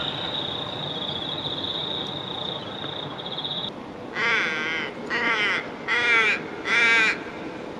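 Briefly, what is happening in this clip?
Rural outdoor ambience.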